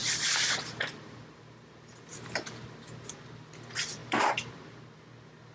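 Paper rustling and crinkling as an African grey parrot picks at and tugs sheets of paper with its beak: a burst of rustling at the start, scattered short clicks and crackles, and a louder sharp crackle about four and a half seconds in.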